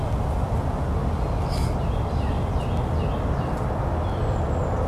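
Outdoor background: a steady low rumble, with a few faint, short, falling chirps around the middle and a brief click about two seconds in.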